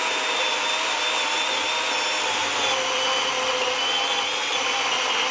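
Worx cordless battery chainsaw cutting through a log under heavy downward pressure: a steady electric-motor whine over the rasp of the chain in the wood. The pitch wavers and sags a little under the load, dropping lower near the end, but the saw never stalls.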